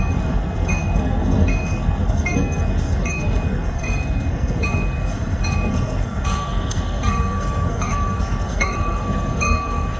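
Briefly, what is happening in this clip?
Union Pacific diesel locomotives rumbling past at low speed and pulling freight cars.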